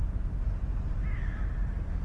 Molo, Punto Franco Nord, Trieste, Italy - train nearby